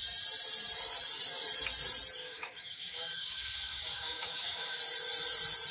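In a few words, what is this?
drone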